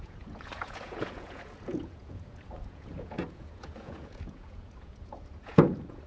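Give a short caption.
Small waves slapping now and then against the hull of a jon boat, with wind on the microphone.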